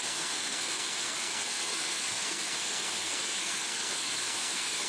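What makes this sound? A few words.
waterfall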